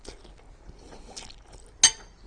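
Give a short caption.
Close-miked eating sounds: a metal fork clinking and scraping against a ceramic bowl of noodles and prawns, with chewing in between.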